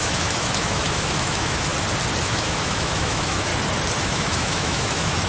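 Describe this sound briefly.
Heavy rain falling steadily.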